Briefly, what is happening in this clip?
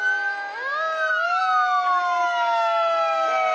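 Fire engine sirens, several at once.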